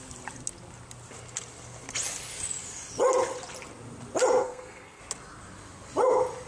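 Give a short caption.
Dog barking from the houses along the canal: loud single barks and pairs of barks at irregular intervals.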